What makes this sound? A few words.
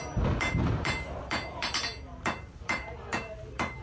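hammer and anvil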